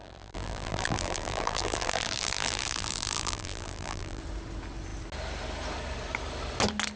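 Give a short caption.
A car tyre rolling slowly over objects on asphalt and crushing them: sharp cracks and crunches of breaking hard plastic, such as a desk calculator and plastic toys, in several separate bursts.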